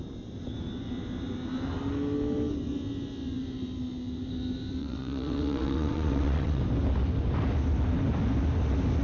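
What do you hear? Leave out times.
Kawasaki ZX-25R's 250 cc inline-four running at high revs while ridden.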